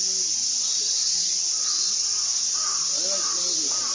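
Steady high-pitched drone of a summer insect chorus, with a crow cawing several times in the second half.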